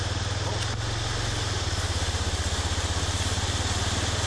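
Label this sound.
motorcycle engine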